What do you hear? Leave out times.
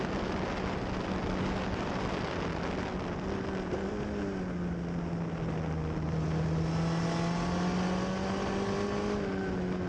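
Onboard sound of an F1600 formula car's 1.6-litre four-cylinder engine running at steady high revs, with wind noise over the microphone.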